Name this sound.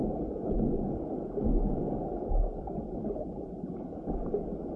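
scuba bubbles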